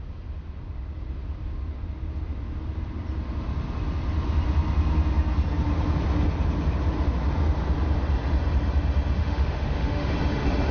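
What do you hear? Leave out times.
Freight train with diesel locomotives approaching and passing close by.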